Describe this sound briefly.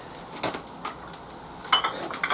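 Chrome dumbbells clinking and knocking during a set of reps.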